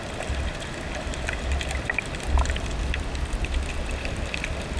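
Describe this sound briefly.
Underwater ambience picked up by a camera held under the sea: a steady muffled hiss with a faint hum, scattered sharp clicks and irregular low thumps.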